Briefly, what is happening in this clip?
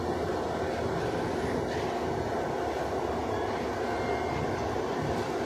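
Santiago Metro AS-02 train heard from inside the car while running at speed: a steady rumble of wheels on the rails with faint occasional ticks.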